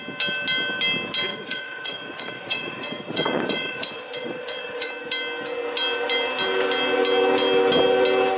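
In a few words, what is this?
train horn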